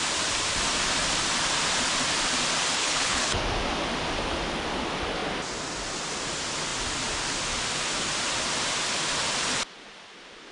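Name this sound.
waterfall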